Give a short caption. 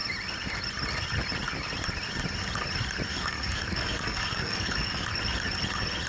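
Steady outdoor background: a low hiss with a thin steady high tone and many scattered faint ticks.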